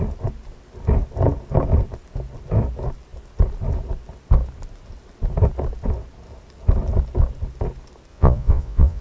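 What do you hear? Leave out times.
Underwater handling and movement noise picked up by a speargun-mounted camera.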